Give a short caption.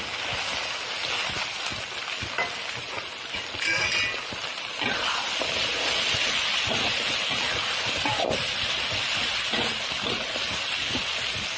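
Chili paste and green chilies sizzling in hot oil in a pan, stir-fried with a metal spatula that knocks and scrapes against the pan now and then. The sizzle is steady.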